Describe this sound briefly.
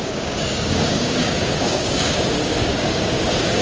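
Vintage New York City subway train of R33 and R12 cars running past along the platform, steel wheels on the rails.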